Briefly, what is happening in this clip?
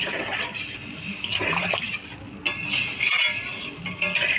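Spatula clinking and scraping against a cooking pan as a potato curry in its gravy is stirred. There are several clinks.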